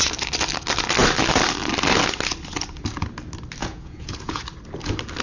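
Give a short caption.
Cellophane wrappers of trading-card cello packs crinkling as they are handled and torn open, with three louder bursts of crackling and scattered small clicks in between.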